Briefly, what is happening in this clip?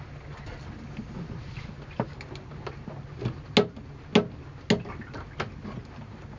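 Scattered clicks and light taps of wires and a cable being handled and fed into an inverter/charger's wiring terminals.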